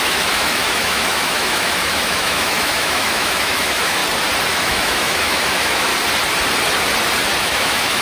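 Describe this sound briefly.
Heavy monsoon rain pouring steadily onto trees, foliage and a wet gravel yard, an even hiss.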